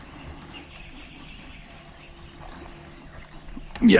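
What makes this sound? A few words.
handling noise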